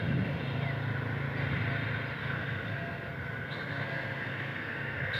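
A steady low engine hum, with a steady higher drone over it and a few faint chirps about three and a half and five seconds in.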